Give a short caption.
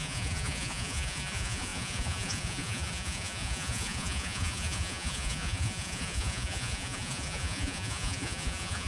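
Small stone waterfall splashing steadily into a garden koi pond, with a low rumble underneath.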